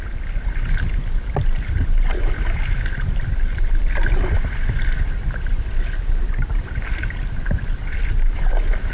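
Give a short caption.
Kayak paddle strokes on calm water: the blades dip and splash in a steady rhythm, with drips and small clicks, over a constant low rumble.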